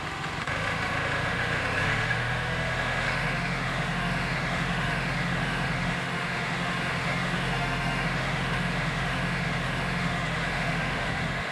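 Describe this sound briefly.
Yanmar EF725T tractor's diesel engine running steadily under load while driving a mini round baler that is baling rice straw.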